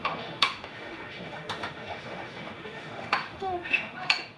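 Spoon stirring thick corn-dog batter in a glass bowl, with a few sharp clinks of the spoon against the glass.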